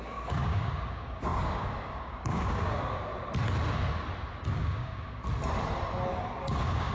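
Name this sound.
basketball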